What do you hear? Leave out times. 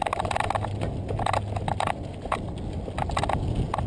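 Mountain bike rolling down a rocky dirt singletrack.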